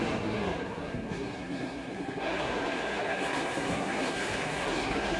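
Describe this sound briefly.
R68 subway car running between stations, the steady rumble and clatter of wheels on rail under a steady high whine from its traction motors, which are severely whining.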